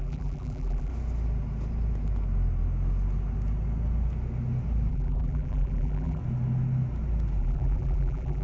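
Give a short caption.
Interior rumble of a moving bus.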